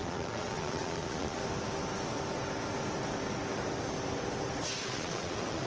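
Loud, steady industrial noise from a magnesium wire treatment station working on molten iron, with a steady hum running through it. A sharper hiss sets in suddenly about four and a half seconds in and carries on.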